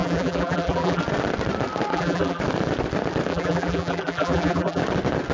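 Dense fireworks barrage: many aerial shells bursting and crackling in rapid, continuous succession with no pause.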